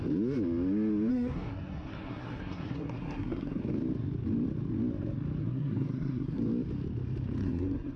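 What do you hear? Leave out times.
Off-road dirt bike engine revving continuously, its pitch rising and falling again and again with throttle and gear changes. There are a few short knocks and rattles from the bike.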